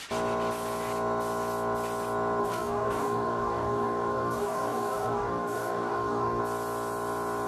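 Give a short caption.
Weathered barn wood being sanded by hand: quick, rough scrubbing strokes.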